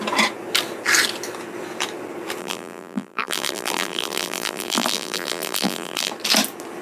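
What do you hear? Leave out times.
Scissors cutting open the small plastic bag holding a cabinet knob and its screw, with plastic crinkling and a run of irregular sharp clicks as the parts are handled.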